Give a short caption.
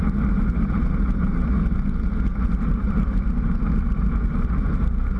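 Steady rush of wind over the GoPro's microphone, mixed with tyre noise on asphalt, from a mountain bike rolling fast downhill.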